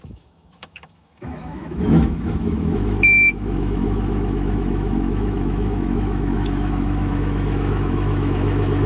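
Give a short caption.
200 hp Evinrude two-stroke outboard started with the ignition key: a few faint clicks.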